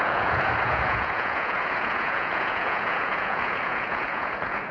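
Theatre audience applauding, a steady clatter of many hands that eases off near the end.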